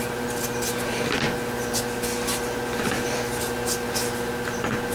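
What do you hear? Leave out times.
Irregular light clicks and taps of a knife and fingers against a plastic food-storage tray and lid as soft dough balls are cut, rolled and set down, over a steady faint hum.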